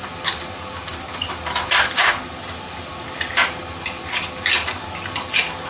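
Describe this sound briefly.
Oysters in the shell grilling on a gas cassette grill: scattered sharp pops and crackles from the heating shells and juices.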